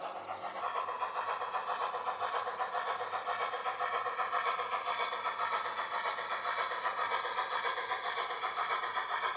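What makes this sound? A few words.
model train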